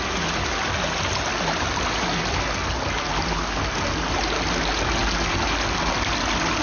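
Shallow stream running and trickling over stones, a steady rush of water that grows a little louder about halfway through.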